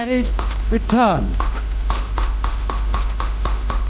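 Old washing machine switched on: a steady low motor hum starts at once, and from about one and a half seconds in its mechanical program dial ticks about five times a second. Two short rising-and-falling voice-like sounds come in the first second and a half.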